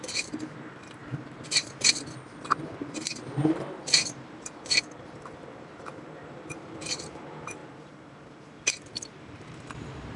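Citric acid crystals being spooned into a glass of water on a kitchen scale: about a dozen small, sharp clicks and ticks at irregular intervals, as of granules and the spoon touching the glass.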